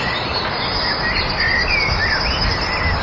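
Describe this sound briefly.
Many small birds chirping and singing in short, repeated phrases over the steady rush of a waterfall.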